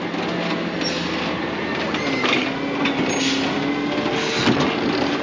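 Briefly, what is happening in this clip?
Garbage truck working close by, its diesel engine running and revving, with whines that rise and fall in pitch throughout.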